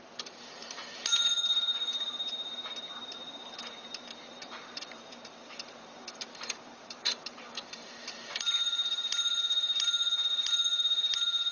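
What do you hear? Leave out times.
Early Zenith mantle clock ticking steadily while its hands are turned forward by hand.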